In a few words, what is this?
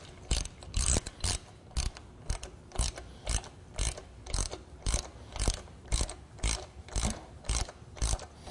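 ratchet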